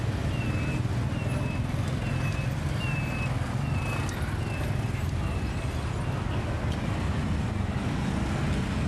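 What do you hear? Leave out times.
Street traffic, motorbikes and cars passing in a steady rumble.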